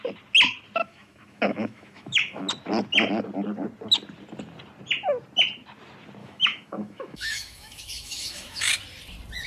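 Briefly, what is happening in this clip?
Bird chirps and short calls come one after another.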